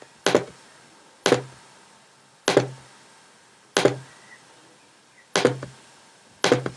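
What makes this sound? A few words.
mouse click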